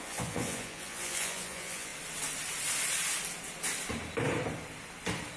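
A hard plastic carrying case being handled and set down on a table: a few knocks and bumps, the loudest about four and a half seconds in, with a rustle of plastic wrapping between them.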